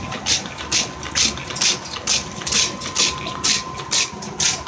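Handheld spray bottle of water squirted over and over in a steady rhythm, about two short hissing squirts a second.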